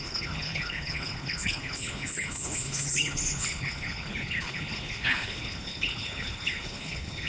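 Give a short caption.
Forest ambience: insects keep up a steady, evenly pulsing high buzz while birds call.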